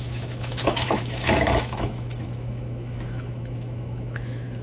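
Costume jewelry being handled: light clicks and clinks of beads and chain, most of them in the first two seconds, then a few faint ticks, over a low steady hum.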